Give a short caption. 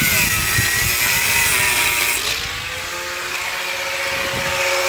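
Angle grinder running with a steady high whine while its disc grinds at a steel post set in concrete.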